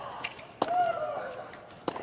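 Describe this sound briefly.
A doubles rally on a hard court.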